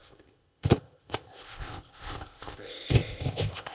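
Pokémon trading cards handled and flipped through one at a time: two short card snaps about a second in, then soft sliding and rustling of the cards with a few light clicks.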